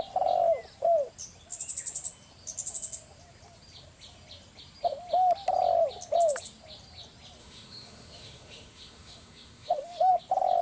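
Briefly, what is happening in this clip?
Zebra dove (perkutut) cooing.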